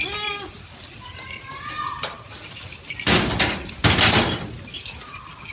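Goats bleating while feeding: a low, quavering bleat at the start, then a higher, rising bleat about two seconds in, with fainter bleats near the end. Two short, loud bursts of noise come about halfway through.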